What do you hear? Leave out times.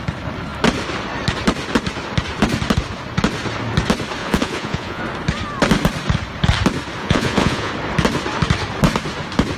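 Aerial fireworks bursting.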